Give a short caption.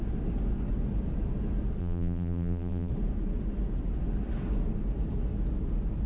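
Vehicle driving along a road: a steady low rumble of engine and tyre noise that holds an even level throughout.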